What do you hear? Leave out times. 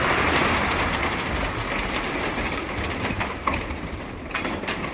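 Explosive demolition charges going off on a bridge.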